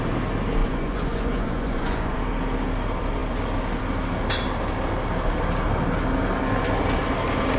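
Concrete mixer truck running steadily at the site, with a single sharp metallic clink about four and a half seconds in.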